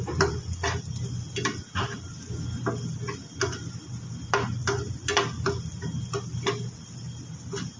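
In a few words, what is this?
spatula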